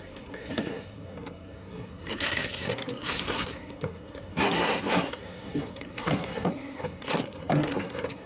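Irregular crunching and crackling with a few sharp knocks, from bok choy being handled and prepared.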